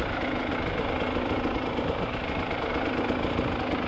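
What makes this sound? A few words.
dirt bike engine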